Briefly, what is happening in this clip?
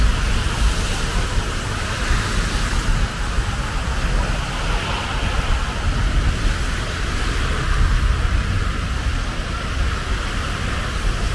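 City road traffic on wet streets: a steady hiss of cars and a bus passing, over a constant low rumble.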